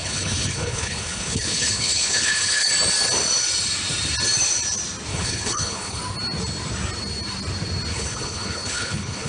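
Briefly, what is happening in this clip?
Train rolling past, its steel wheels squealing against the rails in thin high tones that come and go over a steady low rumble.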